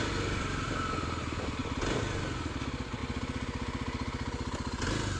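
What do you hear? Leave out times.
A vehicle engine running while driving, loud and continuous, its pitch rising and falling as it speeds up and eases off.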